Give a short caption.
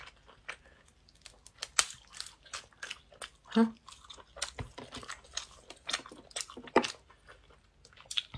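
Hard shell of cooked slipper lobster tails being cracked and peeled apart by hand, close to the microphone, with chewing of the meat. Irregular sharp crackles and clicks run throughout.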